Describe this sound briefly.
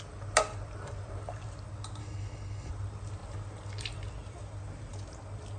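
A metal ladle stirring soup in a stainless steel pot, clinking sharply against the pot about a dozen times at irregular intervals, with faint liquid sloshing. A steady low hum runs underneath.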